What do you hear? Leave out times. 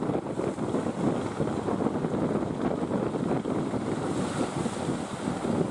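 Strong wind buffeting the microphone, with the wash of sea surf beneath it; the gusting rumble is steady and loud throughout.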